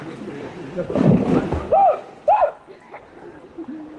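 Swimmers splashing in a stream pool: a burst of splashing water about a second in, followed by two short shouted calls, over a steady background hiss.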